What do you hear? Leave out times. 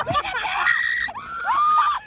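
Women screaming and shrieking in alarm at a bee buzzing around them.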